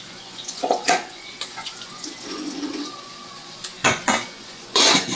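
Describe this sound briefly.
Water running from a tap and splashing in a sink as a stainless steel pot lid is rinsed, with several sharp metal clanks of the lid, one ringing briefly.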